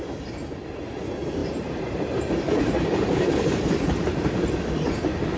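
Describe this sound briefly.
Freight cars of a passing train (tank cars, boxcars and covered hoppers) rolling by close at hand.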